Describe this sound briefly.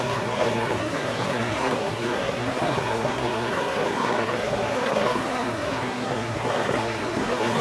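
Helicopter taking off, its engines and rotor running steadily and unbroken as it lifts off and hovers.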